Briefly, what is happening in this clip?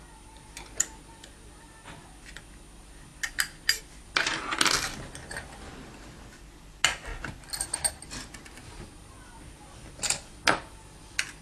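Metal lock picks clicking and scraping inside a cruciform lock while it is single-pin picked. Irregular sharp ticks.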